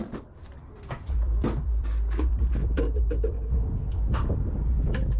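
Metal tongs and a ladle clicking and clacking against the stainless steel steam-table pans and lids of a hot dog cart, many short knocks in an irregular run. A steady low rumble sets in about a second in.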